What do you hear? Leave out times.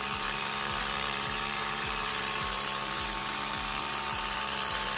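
SYM motorcycle engine running steadily through a loud aftermarket exhaust muffler, holding an even pitch with no revving.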